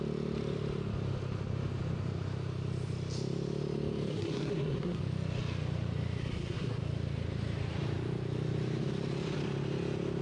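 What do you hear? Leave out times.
Yamaha NMAX 155 scooter's single-cylinder four-stroke engine running while riding in traffic. Its note shifts several times as the throttle opens and eases off.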